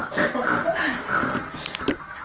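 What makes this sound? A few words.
toddler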